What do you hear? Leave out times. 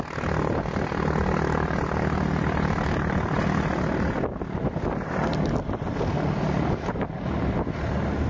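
Small single-engine propeller plane's piston engine and propeller running at full power as it takes off and climbs away, a steady drone.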